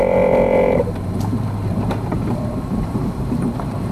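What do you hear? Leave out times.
Four-wheel drive crawling slowly up a forest dirt track, heard from inside the cab as a faint rumble over a steady low hum.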